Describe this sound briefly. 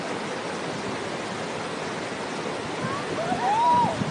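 River rapids below a weir, a steady rush of white water.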